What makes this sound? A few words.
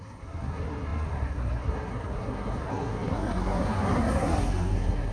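traffic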